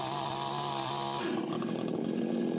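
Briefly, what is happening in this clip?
Ogawa two-stroke chainsaw cutting across a log, its engine running steadily under load with a few shifts in pitch.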